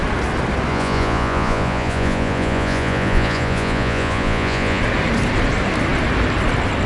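Steady city street background noise, with a few faint clicks of footsteps from someone walking.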